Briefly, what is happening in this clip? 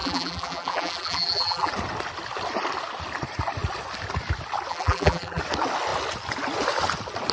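Feet wading through shallow lake water, sloshing and splashing in an irregular run of steps.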